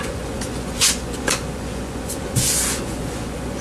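A card being drawn from a deck and laid on a wooden table: two light taps about half a second apart, then a short sliding rustle, with a faint tick near the end.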